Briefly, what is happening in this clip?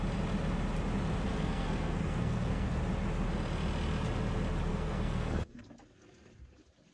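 Fishing boat's engine running steadily and loud, with a low hum.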